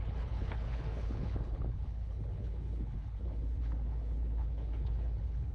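Wind buffeting the microphone in a heavy, steady rumble, with waves splashing and rushing along a sailboat's hull in choppy seas.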